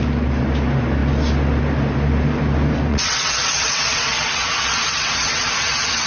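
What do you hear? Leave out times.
Angle grinder grinding metal.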